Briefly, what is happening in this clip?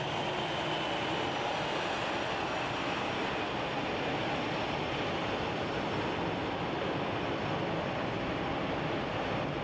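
Airbus A320-214's CFM56 turbofan engines running at taxi power: a steady jet rumble and hiss.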